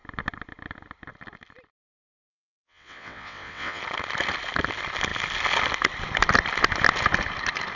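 Rushing water and spray hitting a body-mounted action camera during a fast ride down a steep water slide. The sound cuts out completely for about a second near one and a half seconds in, then the rushing grows loud and busy with crackling spatter, peaking with a splash about seven and a half seconds in before dying down.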